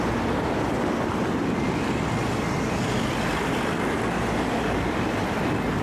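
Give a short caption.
Steady, loud vehicle rumble.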